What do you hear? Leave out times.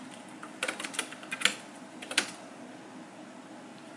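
Light typing on a compact keyboard with round keys: soft key clicks in short, irregular runs with pauses between. A short, louder burst of noise comes just before the typing starts.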